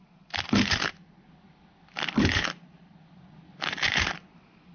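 MoYu RS3M 2020 magnetic 3x3 speedcube being turned through a Ua-perm (PLL) algorithm three times: three quick bursts of rapid plastic clicking, each about half a second long, roughly a second and a half apart.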